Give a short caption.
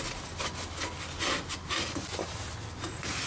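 A cloth shop rag wiping wet brake cleaner off a rear drum brake's backing plate, shoes and hub: irregular rubbing strokes on metal with a few light knocks.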